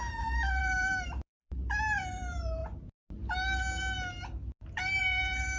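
Domestic cat meowing: a string of long, drawn-out meows, each falling in pitch, with short gaps between them.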